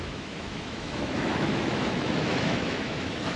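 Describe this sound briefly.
Ocean surf breaking on a shore.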